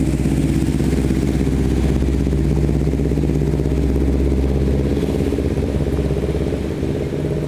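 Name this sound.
motorcycle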